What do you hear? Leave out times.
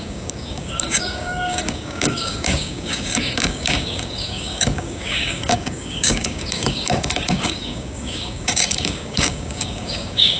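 Irregular sharp clicks and taps of steel tweezers prying at and lifting parts out of an opened old iPhone's metal-and-plastic housing.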